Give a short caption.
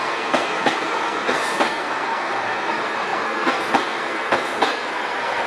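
Coaches of a TLK passenger train rolling past, the wheels clicking over rail joints under a steady rumble.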